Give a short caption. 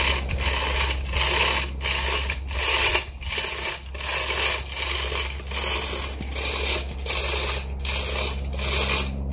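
Hand ratchet being worked stroke by stroke to tighten a line pulling on the tree.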